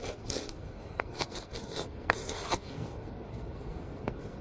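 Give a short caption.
Chalk scratching and tapping on a chalkboard as numbers are written, in short irregular strokes.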